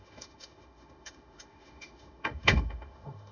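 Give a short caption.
Light metallic clicks and clinks from handling a stainless steel deck water filler and a caulking gun on a steel boat deck.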